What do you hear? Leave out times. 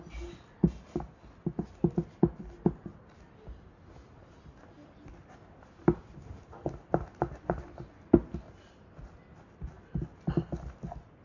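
Plastic spoon stirring thick, sticky fluffy slime in a plastic tub: irregular knocks and taps of the spoon against the tub, some in quick runs. The slime is thickening after more lens-solution activator was added.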